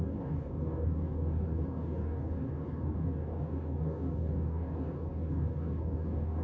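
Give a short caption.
Steady cabin noise inside an Airbus A321 airliner: a constant low rumble of the engines and airflow with a few steady hum tones, unchanging throughout.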